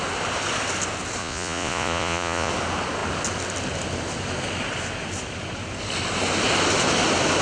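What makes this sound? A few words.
ocean waves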